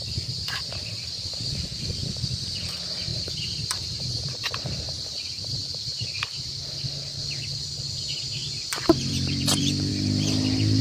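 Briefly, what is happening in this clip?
Steady high-pitched drone of insects, with scattered light clicks and taps.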